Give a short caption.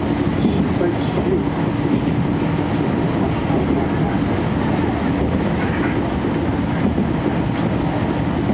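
Inside a moving 12-series passenger coach: steady rumble of steel wheels on the rails with a steady hum running under it, which in this SuHaFu 12 car includes its underfloor diesel generator engine.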